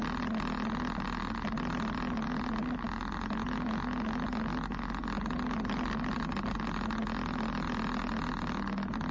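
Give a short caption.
Motorcycle engine running steadily at cruising speed, heard from on board the bike, with a steady drone that wavers slightly in pitch.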